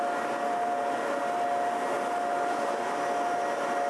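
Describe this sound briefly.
Daito automatic structural steel band saw line running: a steady machine whine over a constant hum.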